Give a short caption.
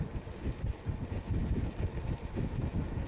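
Wind buffeting the microphone while riding an e-bike.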